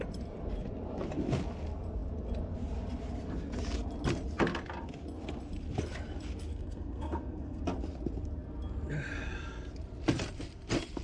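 Plumbing parts and plastic parts bins being handled: scattered clicks, knocks and metallic clinks, with a brief rustle about nine and a half seconds in, over a steady low rumble.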